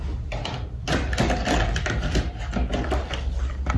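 Light, irregular clicking and crackling of a clear plastic clamshell container of muffins being handled, starting about a second in.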